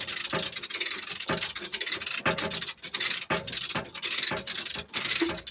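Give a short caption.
Hand-operated chain lever hoists (come-alongs) being ratcheted, their pawls clicking over and over and their load chains rattling as they drag a heavy alternator along steel rails. The clicking is irregular and keeps up the whole time.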